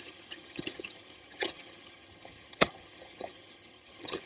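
Small plastic toy being handled and taken out of its packaging: scattered soft crinkles and clicks, with one sharper click about three seconds in and a cluster of clicks near the end.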